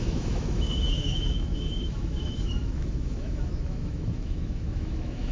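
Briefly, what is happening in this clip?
Car engine and road rumble heard from inside the cabin as the car creeps through street traffic.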